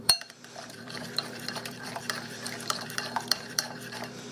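A spoon clinks against the side of a bowl, then keeps stirring a vinaigrette dressing with a steady swishing scrape and small ticks of the utensil against the bowl.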